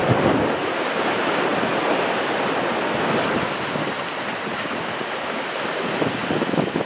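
Steady wash of large typhoon-swell surf breaking offshore, with wind buffeting the microphone in irregular gusts that come more often near the end.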